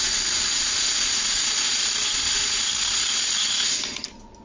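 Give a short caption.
Raw eggs being beaten by hand in a glass bowl.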